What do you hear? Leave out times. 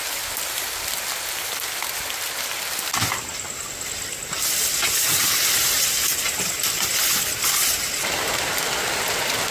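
Steady outdoor hiss.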